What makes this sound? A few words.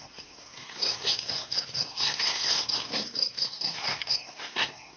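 cricket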